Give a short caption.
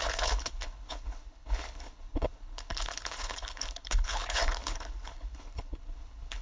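Foil trading-card packs being torn open and crinkled by hand.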